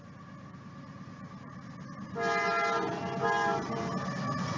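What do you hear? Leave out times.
A CSX diesel freight train approaches.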